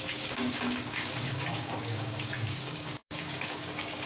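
Chicken and grated galangal deep-frying in a steel wok of hot oil, bubbling and crackling steadily. A metal ladle stirs it and knocks once against the pan about half a second in. The sound cuts out for an instant about three seconds in.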